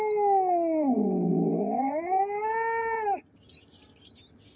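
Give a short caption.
Domestic cat yowling in two long, drawn-out calls that rise and fall in pitch.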